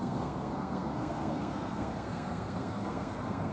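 Steady road traffic noise, an even rumble of passing cars.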